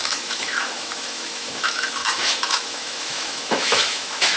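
A raw egg being broken open by gloved hands over a bowl: a few faint clicks of shell and handling as the egg is emptied into the bowl.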